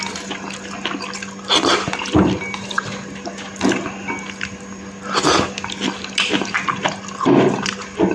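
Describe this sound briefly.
Someone eating noodles: chewing, with wooden chopsticks tapping against the bowl, heard as scattered short clicks and knocks over a steady low hum.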